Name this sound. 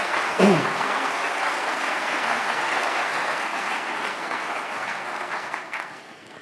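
audience applause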